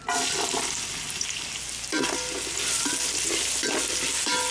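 Chopped onion dropped into hot oil in a large steel pan, sizzling suddenly from about a third of a second in and then steadily. From about two seconds in, a steel spatula stirring the onion knocks against the pan several times with a ringing clank.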